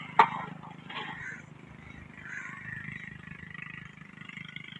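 Two sharp metallic clicks about half a second apart at the start, as the stationary diesel engine is worked on by hand, then a faint steady low hum.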